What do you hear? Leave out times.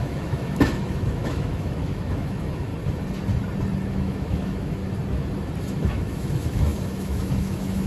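Garib Rath express train running along the track, heard from aboard.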